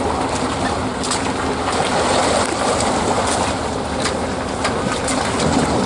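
Small boat moving through water, with a steady rush of water, a faint low hum and scattered small ticks.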